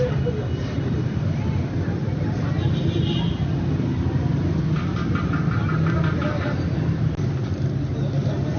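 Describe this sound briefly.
Busy street noise: a steady low rumble of traffic with indistinct voices talking in the background and a few brief clicks.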